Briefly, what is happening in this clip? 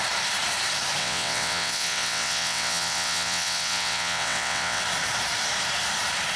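UH-60 Black Hawk helicopter running on the ground, its twin turboshaft engines and turning rotor making a loud, steady whine and rush that holds unchanged throughout.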